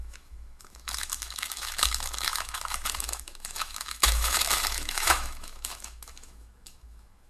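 Foil wrapper of a hockey card pack being torn open and crinkled by hand: a crackling rustle that starts about a second in, is loudest with a sharp rip around the middle, and fades out near the end.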